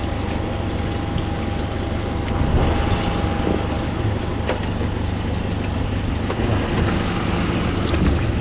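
Tohatsu 150 outboard motor idling with a steady low rumble. There is a single sharp click about four and a half seconds in.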